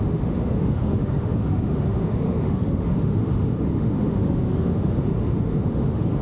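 Steady wind rushing over the microphone while flying under an open parachute canopy at altitude.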